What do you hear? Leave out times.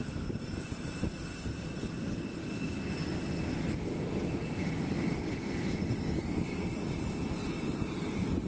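Boeing 777-200LR's GE90 turbofans at taxi idle as the airliner rolls past, a steady rush with a thin high whine that grows gradually louder as the engine comes by.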